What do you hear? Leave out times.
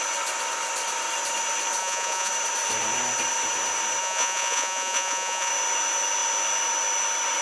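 Harrison M250 metal lathe running steadily with its chuck spinning, a constant machine whine with a thin high tone over it, while a boring tool works inside the bore of a tube.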